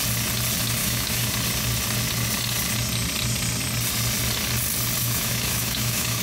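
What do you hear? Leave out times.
220-grit sandpaper on a spinning rubber contour sanding mandrel in a Foredom flex-shaft handpiece, sanding a wooden knife handle with a steady hiss over a low motor hum. The hiss turns harsher now and then as the wood is pressed to the paper.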